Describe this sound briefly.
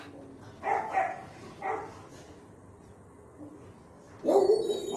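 Dogs barking in a shelter kennel block, in bursts.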